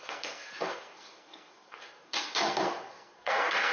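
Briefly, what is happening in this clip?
A white-headed mallet tapping hardwood frame pieces.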